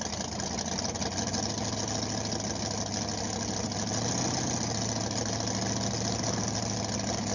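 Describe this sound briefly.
Nitrous Fox-body Mustang drag car's engine running steadily in the lane.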